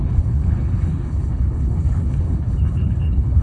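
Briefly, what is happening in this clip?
Steady low rumble with scattered sharp clicks and crackles.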